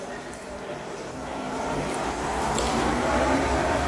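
A motor vehicle's engine rumbling, growing gradually louder as it comes closer, over faint background voices.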